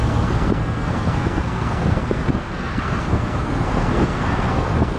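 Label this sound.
car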